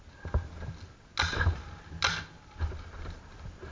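Two sharp pops of a paintball marker firing, just under a second apart, with fainter knocks and soft low thuds around them.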